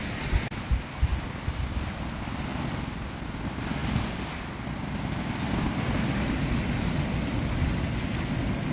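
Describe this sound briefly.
Surf washing onto the shore.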